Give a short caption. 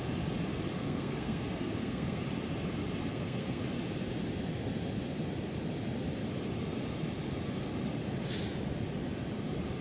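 Wind blowing across the phone's microphone on an open beach.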